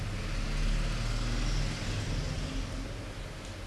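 Low rumbling background noise with a hiss that swells about a second in and eases off toward the end.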